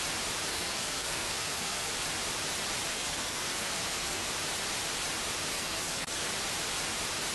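Steady static hiss, an even noise strongest in the treble, with a faint tick about six seconds in.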